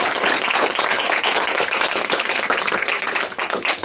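Small audience applauding with many hands clapping; the clapping thins out and stops near the end.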